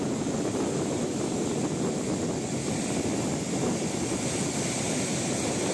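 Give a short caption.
Sea surf breaking and washing up on a sandy beach, a steady loud rush of waves, with wind buffeting the microphone.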